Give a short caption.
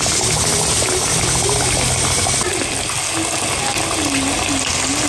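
Night chorus at the water's edge, frogs and insects: a dense crackling hiss full of sharp clicks.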